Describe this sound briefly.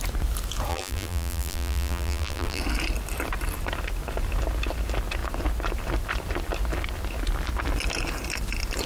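Close-miked ASMR eating of rice-flour layer cake with cream filling and a crumbly topping.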